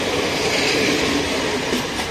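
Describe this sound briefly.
GYSEV passenger train, hauled by a Siemens Vectron electric locomotive, departing past with its coaches' wheels running on the rails.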